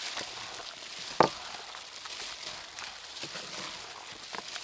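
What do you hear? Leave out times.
Plastic-gloved hands squishing and kneading marinated chicken pieces in a stainless steel bowl: a steady wet crinkling of plastic and meat with many small clicks.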